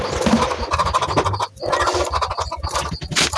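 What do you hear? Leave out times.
Handling noise from bird cages being moved on a concrete floor: irregular clicks, knocks and scrapes.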